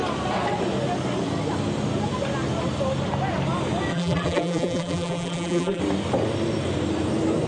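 Heavy construction machinery's engine running steadily, with the chatter of a crowd of people over it.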